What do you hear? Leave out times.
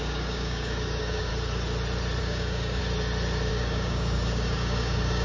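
Cooks MP-32 bandsaw mill's engine running steadily while the band blade saws through a pine log.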